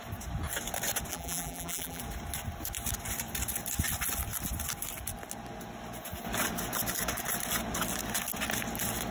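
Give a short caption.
Brown kraft-paper mailers being cut open with scissors and torn apart by hand: a steady crackling and rustling of stiff paper with many short snips and scrapes.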